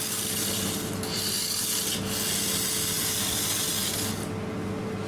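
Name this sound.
toy RC car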